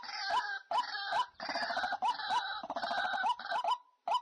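White-breasted waterhens calling: a harsh, croaking 'ruak ruak' chorus over a steady run of short repeated notes, about two a second. Near the end the chorus stops and only the single repeated notes go on.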